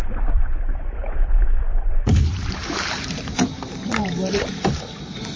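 Wind rumbling on the microphone while a bass is fought alongside a small kayak; a little over two seconds in, a sharp knock, then scattered clicks and knocks of handling and gear against the kayak.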